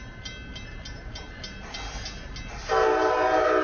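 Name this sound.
train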